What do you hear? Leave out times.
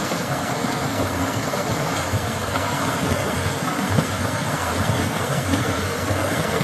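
Shallow rocky stream rushing and gurgling steadily, close to the water.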